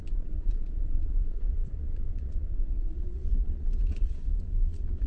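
A car driving on a downhill asphalt track, heard from inside the cabin: a steady low rumble of engine and tyres. The engine hum rises a little about two and a half seconds in, then eases.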